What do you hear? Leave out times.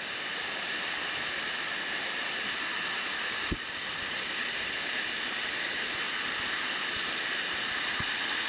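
Shallow water of Dunn's River Falls rushing steadily down travertine rock steps.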